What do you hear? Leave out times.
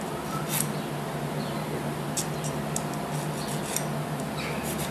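Small metal file scraping the metal contact of a flashlight tailcap switch in short, irregular strokes, heard as light scratches and ticks.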